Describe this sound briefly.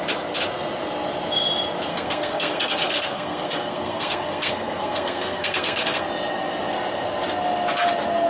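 Inside a JR West 287-series electric express train running slowly along the terminal platform as it comes in to stop: a steady running hum with irregular clicks and knocks from the wheels and car body.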